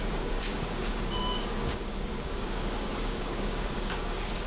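City bus interior while riding: a steady low rumble of the drivetrain and road noise, with a few short rattles and a brief beep about one and a half seconds in.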